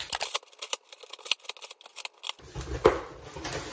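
Scissors cutting through packing tape on a cardboard box, a quick run of sharp clicks, then from about two and a half seconds in the box flaps are pulled open and packing paper rustles.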